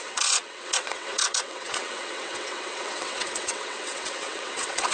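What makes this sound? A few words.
power tools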